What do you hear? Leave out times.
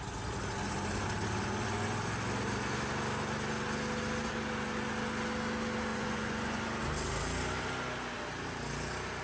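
Engine noise from a Miller Trailblazer engine-driven welder running on DC to jump-start a dead excavator, which will not start on its own batteries.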